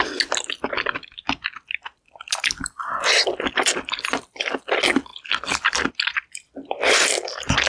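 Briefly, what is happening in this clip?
Close-miked chewing of steamed whole Korean zucchini (aehobak): irregular wet mouth clicks and smacks.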